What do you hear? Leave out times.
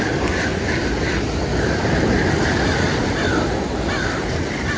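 Ocean surf washing and breaking against the rocks below, with wind buffeting the microphone.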